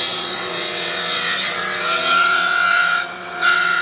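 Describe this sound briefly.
Woodworking spindle moulder running, its spinning cutter head machining a wooden board as it is pushed past.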